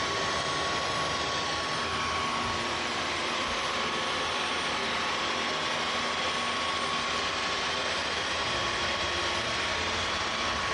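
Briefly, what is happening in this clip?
Dyson V15 Detect cordless stick vacuum running steadily with its laser floor head on a hard tiled floor: a continuous rush of air with a steady high whine.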